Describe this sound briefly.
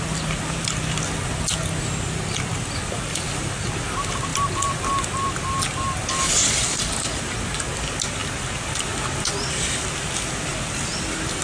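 Scattered clicks and smacks of cooked quail being handled and eaten by hand.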